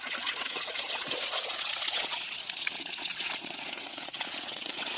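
Water pouring and running into water, a steady continuous rush.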